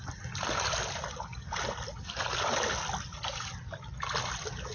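Shallow pond water splashing and sloshing in a few irregular bursts as a man wades through it working a fishing net.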